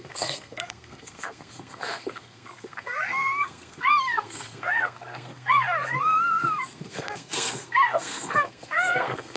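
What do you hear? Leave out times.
Newborn bull pei puppies squeaking and whimpering in short, high-pitched, rising-and-falling cries, in two bouts, with scattered clicking suckling sounds while they nurse.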